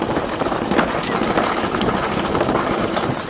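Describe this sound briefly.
Alpine slide sled running down the track: a steady scraping rumble broken by frequent, irregular clacks and knocks as the sled rattles along the trough.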